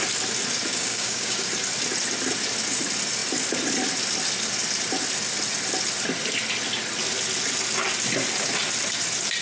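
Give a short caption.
Kitchen tap running steadily into a stainless-steel sink as pieces of saltfish are rinsed under the stream, with irregular splashes and light knocks as the fish is handled.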